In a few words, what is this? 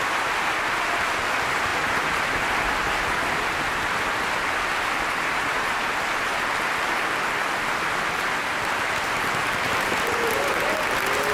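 audience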